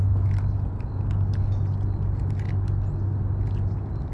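A plastic spoon tapping and scraping at a balut egg's shell, a scatter of small irregular clicks, over a steady low hum.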